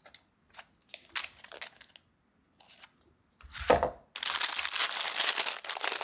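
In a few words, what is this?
plastic packaging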